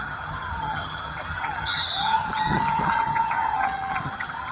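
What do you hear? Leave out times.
Distant voices of players and spectators shouting and calling across an open sports field.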